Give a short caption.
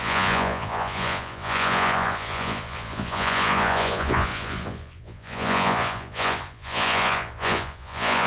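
Foam-soaked sponges loaded with pine paste squeezed and kneaded by bare hands, each squeeze a wet, foamy squelch.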